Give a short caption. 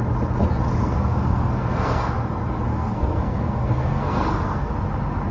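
Car cabin sound while driving: a steady low rumble of engine and tyres on the road, with the engine note shifting up and down a few times as the speed changes.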